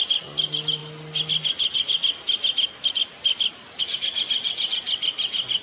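Collared kingfisher calling: fast runs of short, harsh 'kek' notes, about seven a second, broken by brief pauses. A short low hum sounds under them about half a second in.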